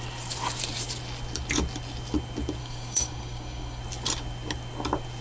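Small metallic clicks and scrapes of a screwdriver working a retaining clip into the bore of a motorcycle brake master cylinder, with one sharp click about three seconds in.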